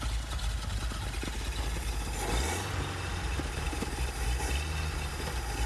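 Packard 356 nine-main-bearing flathead straight-eight engine running cold just after starting, its throttle worked by hand at the carburetor to keep it from stalling.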